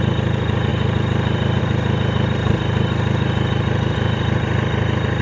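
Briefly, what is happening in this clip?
Off-road 4x4's engine running steadily with a fast, rough throb.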